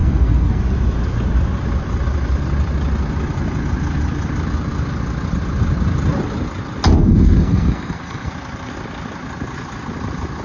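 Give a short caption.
The Dodge Sprinter's 2.7-litre five-cylinder Mercedes turbodiesel idles with a steady low rumble, heard from inside the cab.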